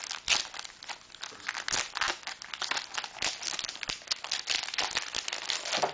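Plastic wrapping of an Apple iPad case crinkling as it is handled and pulled open by hand: a dense, uneven run of sharp crackles.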